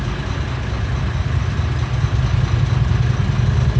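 Motorcycle engine rumbling low, growing louder toward the end as it comes closer.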